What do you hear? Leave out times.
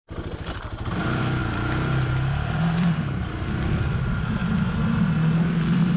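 ATV engine running while being ridden along a dirt road.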